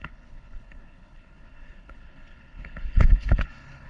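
Wind buffeting the microphone and rattling knocks from a mini bike riding over a bumpy path, with a loud cluster of knocks and a low thud about three seconds in as it crosses a rough patch.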